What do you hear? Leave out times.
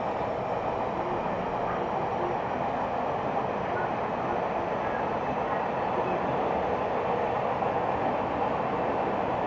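Cabin running noise of a Nagoya Municipal Subway 3050-series train travelling between stations: a loud, steady rumble of wheels on rail and running gear, with a faint high whine above it.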